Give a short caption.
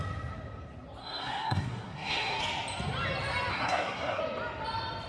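Indoor volleyball game in a reverberant gym: players' calls and spectators' voices, with a volleyball thumping on hands and the hardwood floor.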